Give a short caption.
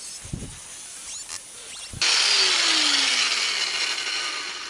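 Angle grinder with a cut-off wheel cutting through the rusty sheet-steel fender of a 1977 Chevy C10 truck, a steady high whine.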